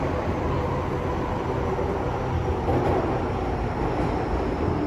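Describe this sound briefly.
Inside an MTR M-train subway car running in tunnel: steady wheel and track rumble with traction motor whine.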